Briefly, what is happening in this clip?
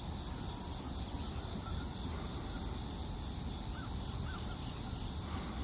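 Steady, high-pitched chorus of insects, an unbroken drone with no pauses.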